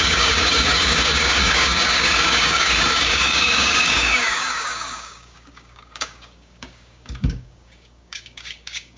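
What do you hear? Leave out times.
Handheld electric mixer running steadily with a high whine, its beaters whipping marshmallow mixture of egg white and gelatin in a stainless steel bowl.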